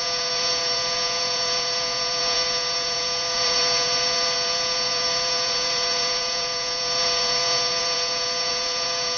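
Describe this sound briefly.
High-speed electric motor on a test rig spinning steadily at about 30,000 rpm: a steady high whine made of several pitches over an airy hiss, holding the same speed throughout.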